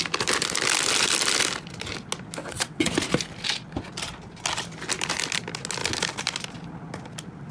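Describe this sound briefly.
Plastic bag crinkling and dried leafy hamster food rustling as it is handled and poured into a clear plastic jar. It comes in irregular bursts.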